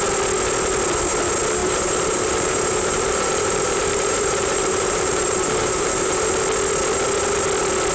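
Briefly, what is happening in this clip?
Brushless motors and propellers of a 250-size FPV racing quadcopter buzzing steadily in flight, heard loud and close through its onboard camera, the pitch wavering a little as the throttle changes.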